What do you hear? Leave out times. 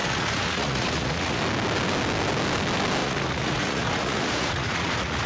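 Hurricane-force wind blowing with driving rain: a loud, unbroken rushing noise with a deep rumble underneath.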